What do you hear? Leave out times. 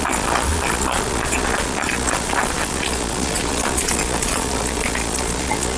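Close-miked chewing of a mouthful of grilled beef intestine (daechang) rice bowl with raw onion and chives.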